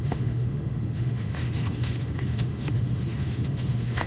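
Trading cards being flipped through by gloved hands, with scattered soft flicks and rustles of card stock over a steady low hum.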